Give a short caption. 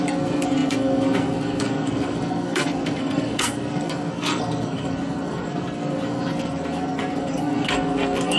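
Screwdriver clicking and scraping on the screws and sheet-metal housing of a fluorescent light fixture, a scattered tick now and then.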